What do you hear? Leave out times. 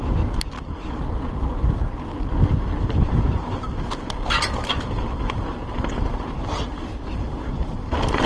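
An On-One hardtail mountain bike being ridden fast down a dirt and stony trail: wind buffets the camera microphone, the tyres rumble over the ground and the bike rattles over bumps.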